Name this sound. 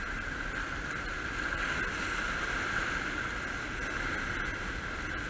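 waves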